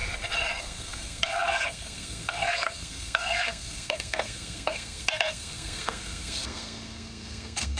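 Chopped onion sizzling as it fries in a pan, with a knife scraping and stirring it through the pan about once a second. Near the end the sizzle fades and a knife chops sharply on a wooden cutting board.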